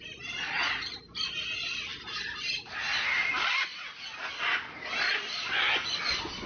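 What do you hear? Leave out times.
Blue-and-gold macaws bathing in a shallow pool under a trickling waterfall: water splashing and spattering as a macaw flaps and shakes its wings in the water, with squawks.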